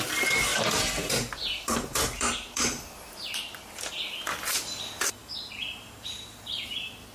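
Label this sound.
grill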